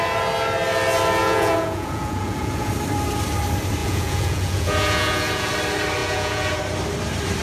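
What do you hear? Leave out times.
Freight train's multi-note locomotive air horn blowing a series of long blasts as it approaches a grade crossing.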